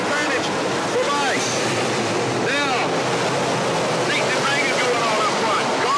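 Dirt-track sportsman race cars' engines running hard as the field goes by: a dense, continuous, loud sound with short rising-and-falling pitch sweeps as cars pass.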